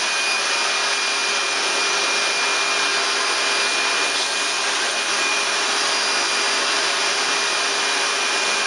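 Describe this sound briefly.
Vacuum cleaner running steadily: a constant rushing noise with a steady high whine.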